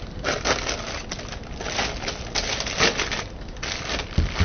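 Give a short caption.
Plastic wrapping crinkling and rustling as it is pulled off a small two-bay NAS enclosure.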